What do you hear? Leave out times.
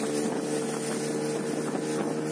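Boat engine running at a steady pitch, with wind noise on the microphone.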